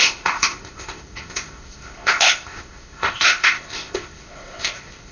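Tin snips cutting through thin tin flashing: a series of sharp metallic snips at uneven intervals, several in quick succession.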